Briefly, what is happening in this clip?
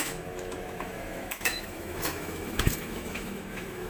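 Tennis strings and stringing-machine clamps being handled while a racquet is strung: string rubbing as it is pulled through.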